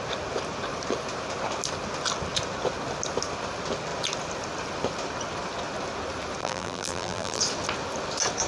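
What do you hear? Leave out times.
Fingers mixing rice by hand in a steel plate: scattered sharp wet clicks and ticks over a steady hiss.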